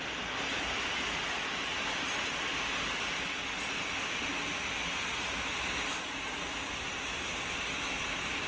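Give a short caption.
Freight train of hopper wagons rolling past close by, a steady rumble and rattle of wheels on rail.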